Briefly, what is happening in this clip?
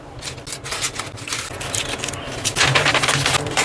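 Sheets of printed paper rustling and crinkling as they are handled and folded around a bouquet of paper roses.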